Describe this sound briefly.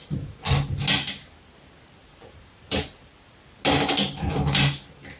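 Light clicks and knocks of a thin metal hook tool being worked in the plastic tank opening of a Husqvarna chainsaw. The sounds come in short clusters.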